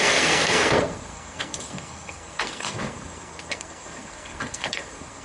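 Steel ridge-cap trim scraping as it is slid over the roof steel for about a second, followed by a few light knocks and clicks as it is set in place.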